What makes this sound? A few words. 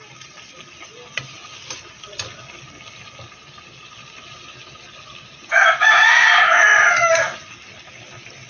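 rooster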